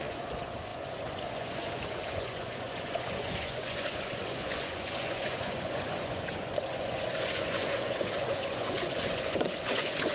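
Wake water rushing past the stern of a boat under way, over the steady drone of twin outboard motors at trolling speed. Near the end, splashing as hooked bonitas thrash at the surface beside the boat.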